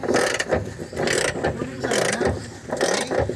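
Hand ratchet with a socket extension clicking in repeated short strokes, several a second and unevenly spaced, as a bolt is turned.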